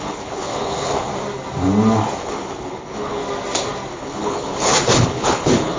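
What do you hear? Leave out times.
A fly buzzing on and off in a quiet room, mixed with soft knocks and scrapes from hands working dough in an enamel basin.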